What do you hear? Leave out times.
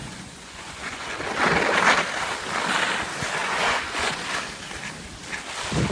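Wind buffeting the microphone of a camera carried by a moving skier, with hissing scrapes of skis on packed snow.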